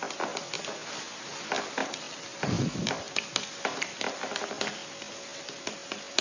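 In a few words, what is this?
writing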